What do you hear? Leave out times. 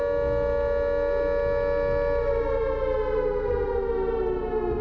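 Air-raid siren sounding a loud steady tone.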